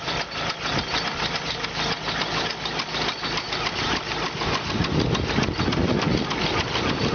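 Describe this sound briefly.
Tractor engine running steadily as it pulls a potato digger through the soil, with a continual clatter from the digger.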